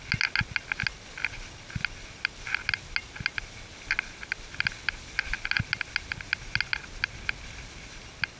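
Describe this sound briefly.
A horse walking along a trail of dry fallen leaves: a steady, irregular run of sharp clicks and crunches from its footfalls, in small clusters.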